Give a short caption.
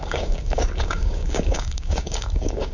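Close-miked eating: crunchy bites into toasted cheese pizza and wet chewing.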